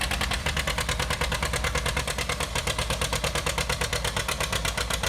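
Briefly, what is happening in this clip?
John Deere 730 two-cylinder tractor engine under heavy load, pulling a weight-transfer sled with a rapid, even popping exhaust beat.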